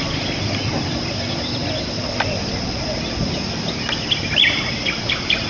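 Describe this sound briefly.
Wild birds singing on a forested mountain slope: scattered short chirps and brief high calls from several birds, over a steady high-pitched insect drone.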